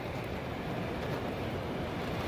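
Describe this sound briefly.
Heavy wind-driven rain of a severe squall line pelting a vehicle's glass, heard from inside.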